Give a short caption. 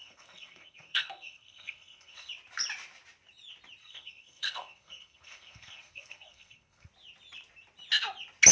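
Black francolin calling.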